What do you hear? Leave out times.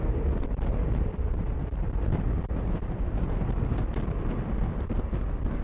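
Strong, gusty wind buffeting the microphone: a loud, continuous low rumble.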